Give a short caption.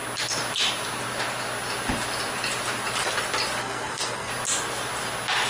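Crispy fried croaker's crunchy coating crackling and snapping as it is broken apart by hand and eaten: scattered sharp crackles and clicks at an uneven pace.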